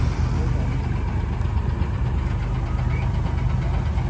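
Heavy truck's diesel engine idling steadily, a low even drone.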